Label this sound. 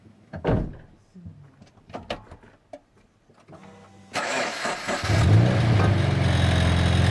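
car engine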